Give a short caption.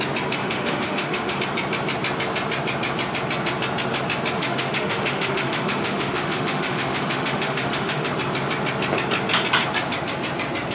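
A motor-driven machine running steadily with a low drone.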